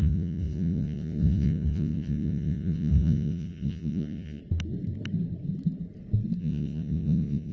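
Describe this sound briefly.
Muffled, low underwater rumble of water moving around a submerged camera, rising and falling unevenly, with a few faint scattered clicks.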